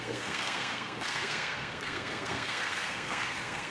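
Ice hockey play in a scramble for the puck: skates scraping on the ice and sticks and bodies knocking, the noise swelling sharply about a second in.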